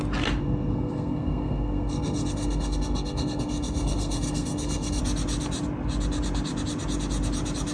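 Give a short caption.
Soft-tip marker scribbling back and forth on paper: a steady rubbing hiss broken by short pauses between strokes.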